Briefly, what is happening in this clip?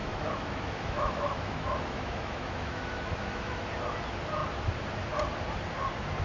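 Open-air rural ambience.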